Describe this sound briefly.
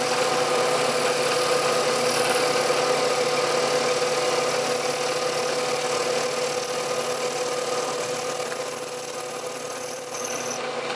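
Bridgeport milling machine running as a half-inch ball end mill plunges into aluminum, a steady mechanical hum of spindle and cut.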